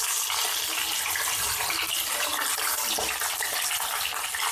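Rohu fish pieces sizzling as they fry in hot oil in a kadai while being turned with a wooden spatula. The sound is a steady hiss with scattered crackles and pops, loudest in the first second.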